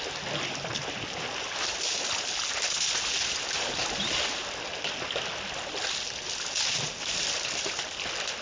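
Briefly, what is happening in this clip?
African elephants splashing and sloshing in a shallow waterhole as they bathe and drink.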